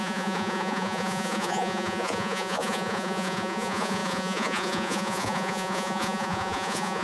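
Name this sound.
welder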